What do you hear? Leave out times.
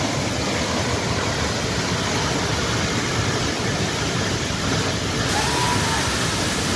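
A large waterfall in heavy flow, a steady, unbroken rush of water crashing into its plunge pool, with wind buffeting the microphone.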